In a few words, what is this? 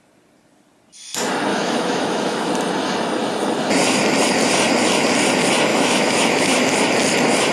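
kitchen appliance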